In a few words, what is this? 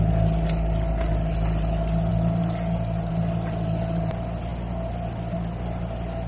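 outboard motor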